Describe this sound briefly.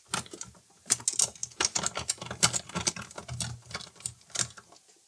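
A hand screwdriver working a screw out of the turntable's platter assembly.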